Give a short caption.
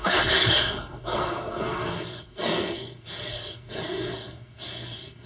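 A woman breathing hard and fast after floor exercises, winded.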